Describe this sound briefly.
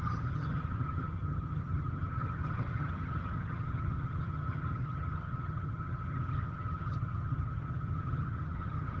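Steady low engine drone with a constant high whine over it, holding level throughout.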